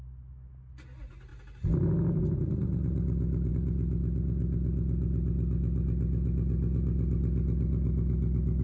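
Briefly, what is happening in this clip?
A 2023 Ford Mustang GT's 5.0-litre Ti-VCT V8 is started from cold through its active-valve quad-tip exhaust.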